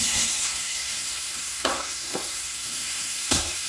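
Grated carrot and chopped onion sizzling steadily in hot rendered bacon fat in an Afghan kazan, the start of a frying base for soup. A few short knocks of utensils against the pot come as the vegetables are stirred.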